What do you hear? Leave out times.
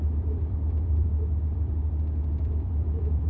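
Steady low rumble of engine and road noise from a motor vehicle driving at highway speed, heard inside the cab.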